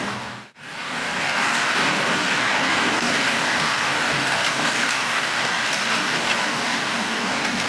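Model freight train rolling along the layout track: a steady whirring hiss with faint fine clicks of wheels over the rails. The sound drops out briefly less than a second in and fades back up.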